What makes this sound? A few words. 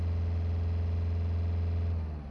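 diesel engine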